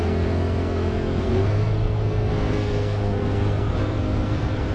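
A boat's engine running steadily, its pitch rising a little about one and a half seconds in as the revs pick up, with wind and sea noise behind it.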